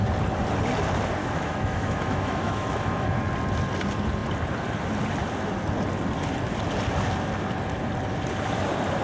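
Steady outdoor seaside ambience: wind on the microphone over calm seawater lapping gently at the shore, with a faint steady tone in the background through most of it.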